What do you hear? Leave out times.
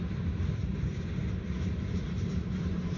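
Freight train of tank cars rolling past: a steady, loud rumble of steel wheels on rail.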